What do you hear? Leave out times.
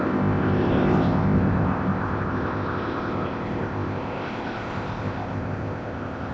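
Steady city road traffic.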